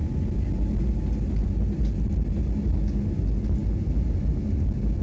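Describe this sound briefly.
Cabin noise of an Airbus A320 on its takeoff roll: a loud, steady low rumble of the engines at takeoff power and the wheels on the wet runway, with a steady hum under it.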